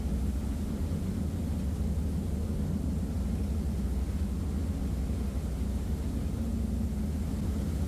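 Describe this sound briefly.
Passenger ferry under way at cruising speed: a steady low drone from its engines, with the even rush of the churning propeller wake behind the stern.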